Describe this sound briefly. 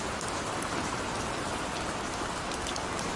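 Gentle rain falling steadily: an even hiss with scattered sharp taps of single drops.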